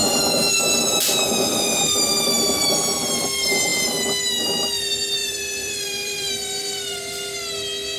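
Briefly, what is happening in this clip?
Indesit front-loading washing machine winding down: the drum motor's whine falls steadily in pitch and fades as the drum slows after spinning.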